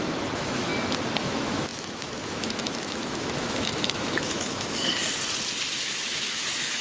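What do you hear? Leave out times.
A wood campfire crackling, with a few sharp pops.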